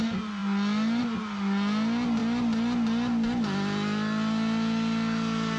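Acura TSX's four-cylinder engine held at high revs during a burnout, its pitch wavering up and down about once a second, then holding steady a little after halfway, with the front tires spinning and squealing on the asphalt.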